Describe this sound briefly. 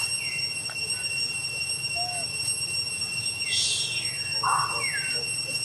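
Steady high-pitched drone of insects, several unbroken whining tones together.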